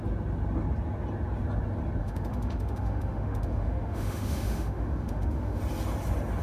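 Cabin of a Virgin Pendolino electric train running, a steady low rumble. A run of quick clicks comes about two and a half seconds in, and two short bursts of hiss come in the second half.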